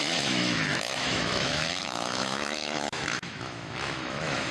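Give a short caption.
Motocross bike engines racing on a dirt track, several of them revving hard, their pitch climbing and dropping again and again as the riders accelerate, shift and back off through the turns and jumps.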